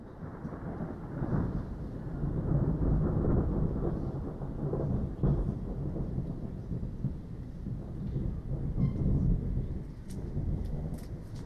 Oxford, Oxfordshire, UK - Storm during a late night world cup match
I rushed outside during half time of a world cup match this summer.....
15 June, ~00:00